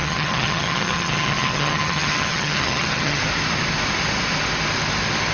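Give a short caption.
Steady cabin noise of a light propeller airplane on its approach to landing: the engine's drone and rushing air, with a thin, even tone riding above.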